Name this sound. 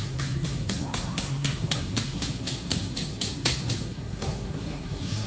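massage tapping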